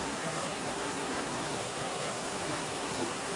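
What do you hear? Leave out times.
Steady, loud rush of whitewater pouring over a steep waterfall and churning in the pool below.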